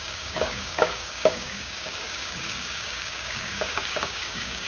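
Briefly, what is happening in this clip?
Minced pork and green vegetables sizzling steadily in a black enamel pan while a wooden spatula stirs them, knocking and scraping against the pan now and then.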